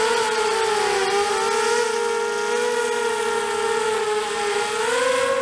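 Brushless motors and 5x3 propellers of a 250-size FPV quadcopter (DragonFly 1806 2300kv motors on 3S) whining in flight, several close tones wavering as the throttle changes, with a rise in pitch about five seconds in. Air rushing over the airframe adds a steady hiss.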